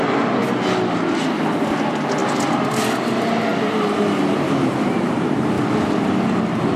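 Several short-track race truck engines running hard as the trucks pass one after another, their overlapping engine notes shifting slightly in pitch.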